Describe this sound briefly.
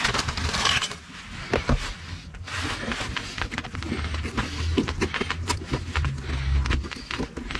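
Hands handling electrical wiring and plastic interior trim in a car's opened centre console: irregular rustling and crinkling with small sharp clicks now and then.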